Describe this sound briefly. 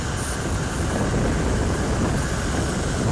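Loud, steady rushing roar of a large waterfall close beside the road, heard from a moving car together with its road and engine noise.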